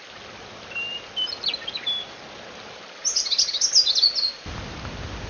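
Birds singing: a few thin high whistles, then a quick run of high chirps stepping down in pitch, over a faint hiss. A low rumble comes in near the end.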